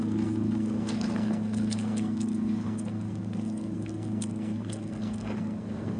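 Steady low motor hum, like an idling engine, with small waves lapping and splashing against the pier.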